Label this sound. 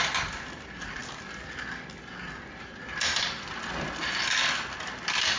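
marble run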